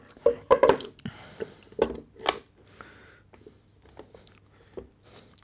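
Light knocks and clicks of wooden box parts and a metal clamp being handled as a small box's sides and panels are pressed together at a corner joint, with a brief scrape about a second in.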